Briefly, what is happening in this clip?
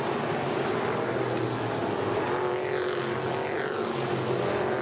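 Pack of asphalt modified race cars at racing speed: loud, continuous engine noise, with falling pitch sweeps again and again as cars pass close by.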